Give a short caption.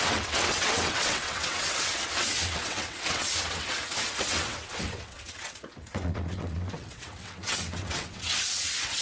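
Protective plastic film being peeled off a plexiglass sheet and bunched up, a continuous crackling and rustling that swells and fades as the film comes away.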